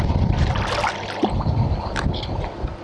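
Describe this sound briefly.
Water splashing as a hooked carp thrashes at the surface while being drawn towards the landing net, under wind buffeting the microphone.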